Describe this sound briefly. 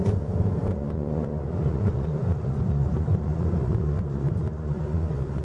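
Interior sound of a JAC T5 1.5 flex SUV on the move: steady engine and road rumble, with the engine note rising and falling now and then.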